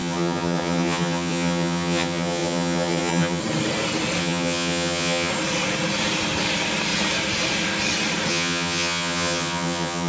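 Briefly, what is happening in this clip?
Automatic milk-powder can filling machine running with a steady hum.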